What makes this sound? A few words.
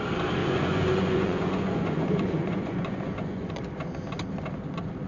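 car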